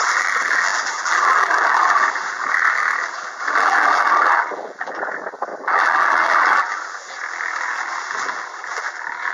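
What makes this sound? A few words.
cement mixer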